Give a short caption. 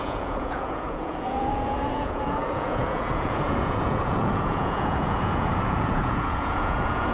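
Dualtron X Limited electric scooter riding at speed: heavy wind rush on the microphone and tyre noise, with a steady motor whine.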